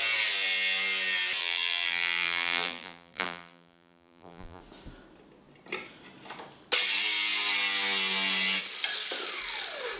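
Handheld angle grinder cutting metal off a motorcycle axle nut in two bursts, about three seconds and two seconds long, with a steady motor whine under the grinding hiss. After the second burst the disc winds down with a falling whine.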